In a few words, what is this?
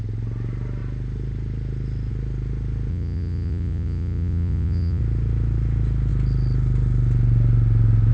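vehicle engine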